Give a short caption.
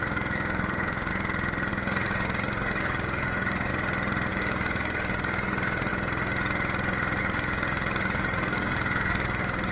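Single-cylinder 212cc four-stroke engine driving a jet-drive pump, running steadily under way.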